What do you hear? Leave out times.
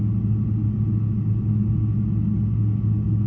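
Steady low drone inside the cabin of a Boeing 777-300ER standing on the ground, its GE90 engines idling, with a few faint steady whines above it.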